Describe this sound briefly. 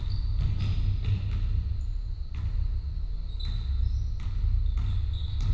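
Basketball bouncing on a wooden sports-hall floor in irregular thuds during play, with short high squeaks of trainers on the boards, echoing in the large hall over a steady low rumble.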